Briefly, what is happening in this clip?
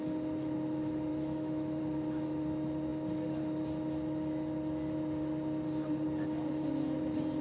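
Steady hum and low rumble of a bus heard from inside the passenger cabin, with a few constant humming tones that hold the same pitch throughout.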